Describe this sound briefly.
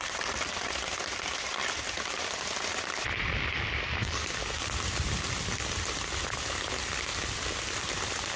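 Heavy rain falling on a tarp stretched overhead.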